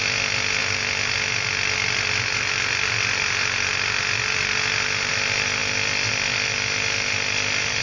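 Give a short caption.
Honda-clone single-cylinder four-stroke kart engine running hard, recorded onboard.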